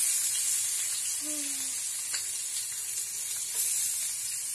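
Sliced vegetables sizzling in hot oil in a frying pan. The hiss is loud at first and slowly dies down, then swells briefly about four seconds in.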